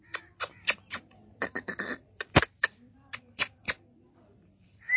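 Indian ringneck parakeet making a run of sharp clicks, about a dozen over three seconds, then one short rising whistle near the end.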